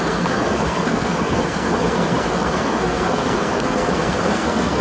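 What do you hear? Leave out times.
Small waterfall pouring over a rock step into a pool: a steady rush of falling water.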